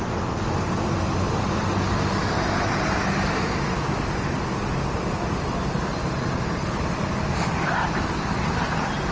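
Steady low rumble of road traffic, with the drone of a vehicle engine underneath.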